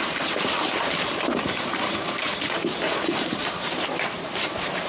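Kishu Ken puppies squeaking and grunting a few times as they push in to nurse, with newspaper bedding rustling and crackling under them.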